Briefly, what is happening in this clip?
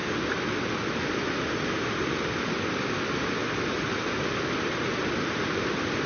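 Water spilling over a low dam spillway and churning into white water below: a loud, steady rushing.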